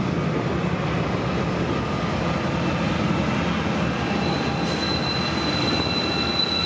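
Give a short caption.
Loaded coal hopper cars of a freight train rolling past on curved track: a steady rumble and clatter of steel wheels on rail.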